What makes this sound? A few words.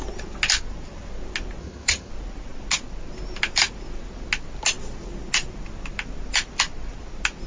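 plastic torch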